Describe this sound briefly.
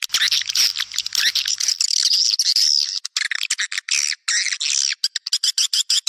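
Swiftlet call recording used as a lure sound ('suara panggil') to draw swiftlets into a nesting house: dense, rapid high chirping and twittering, broken by many short gaps.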